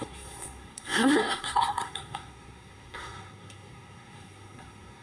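A young girl's short, breathy vocal outburst about a second in, its pitch rising, followed by a few small clicks.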